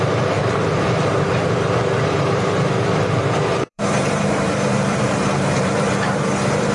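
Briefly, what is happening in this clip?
Drum coffee roaster running: a steady hum of its motors and blower, with roasted beans churning in the cooling tray under the rotating stirring arms.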